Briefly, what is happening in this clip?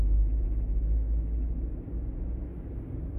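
Car driving along a road: a steady low rumble of tyres and engine, with a few short light knocks along the way.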